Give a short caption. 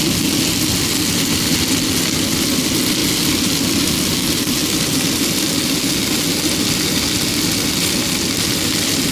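Sausages and eggs frying on a Coleman propane griddle.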